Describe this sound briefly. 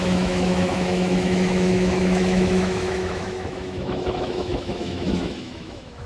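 Outboard motor on a small boat running steadily at speed, with water rushing along the hull and wind on the microphone.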